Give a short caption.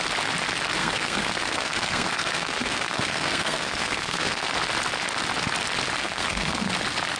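Hail falling steadily: a dense, even pattering of many small ticks.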